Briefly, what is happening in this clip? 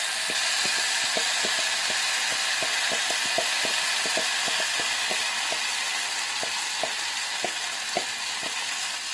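Food frying in hot oil in a pan: a steady sizzle with scattered crackling pops.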